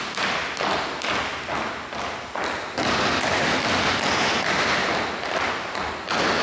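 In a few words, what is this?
footsteps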